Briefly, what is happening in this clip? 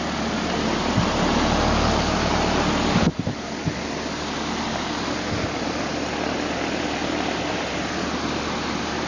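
New Payne central air conditioner condenser unit running: its top fan blowing steadily with a low hum underneath.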